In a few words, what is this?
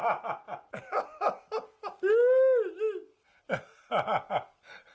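laughter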